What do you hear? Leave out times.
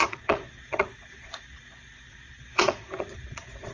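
Scattered light clicks and taps of a screwdriver and small screws being worked out of the turntable's chassis.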